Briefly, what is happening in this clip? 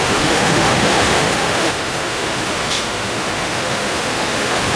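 Heavy rain pouring down in a steady hiss.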